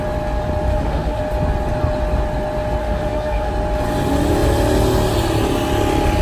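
Volvo hybrid double-decker bus moving slowly up close: a steady low engine rumble with traffic noise, growing louder over the last few seconds as it draws near.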